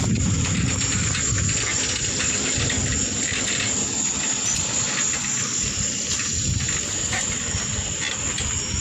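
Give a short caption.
Bicycle riding over asphalt: wind gusting on the microphone and the bike rattling, with scattered clicks. A steady high-pitched insect trill sits behind it.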